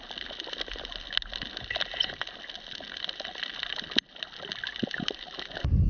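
A pot of water boiling, bubbling with many small crackling pops. Near the end it gives way abruptly to a louder low rumble.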